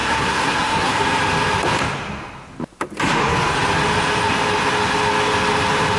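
BMW 116i (E81) N43B16 four-cylinder engine cranked on the starter without catching: a steady whirr that stops about one and a half seconds in and starts again about a second later. It won't fire because compression is under 2 bar in every cylinder, the intake camshaft having been fitted 90 degrees out.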